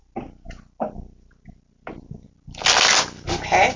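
A deck of tarot cards being handled and shuffled: faint scattered sounds, then a short, loud shuffle about three seconds in, followed by a few smaller ones.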